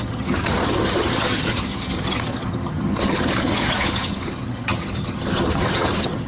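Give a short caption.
Polystyrene packing peanuts and plastic wrapping rustling and crinkling in a cardboard box as they are moved about, in irregular bursts.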